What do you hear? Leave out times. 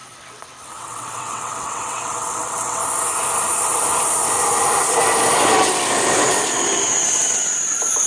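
A train passes loudly with a slightly falling tone and dies away.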